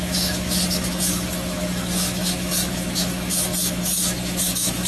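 Sharpie marker scratching across paper in a series of short, quick strokes as zigzag lines are drawn.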